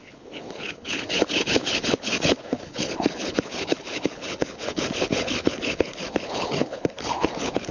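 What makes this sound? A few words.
hand saw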